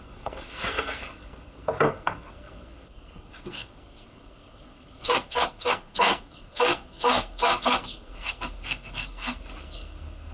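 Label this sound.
countersink bit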